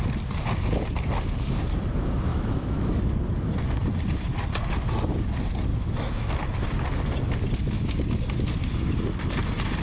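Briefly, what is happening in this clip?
Wind buffeting the action-camera microphone during a fast mountain-bike descent, over the steady rumble of knobby tyres rolling on loose dirt and gravel.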